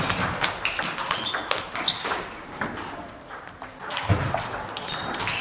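Table tennis balls clicking on and off bats and tables in rapid, irregular rallies, many short sharp knocks with brief high pings. They ease off around the middle, and a low thud comes about two-thirds of the way through.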